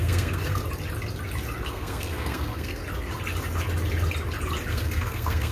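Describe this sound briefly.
Aquarium water trickling and bubbling steadily, with a low rumble underneath.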